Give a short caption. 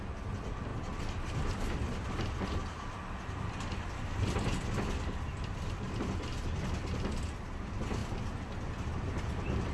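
Interior noise of a Hyundai natural-gas town bus under way: a steady low engine and road rumble, with a few short knocks from the cabin.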